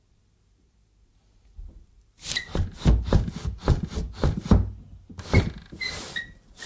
Sash Window Open and Close
Sash window, mulitple opens and closes, some rattling of the frame and squeaking of the wood.
Window, House